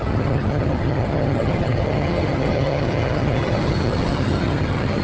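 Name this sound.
aquarium pump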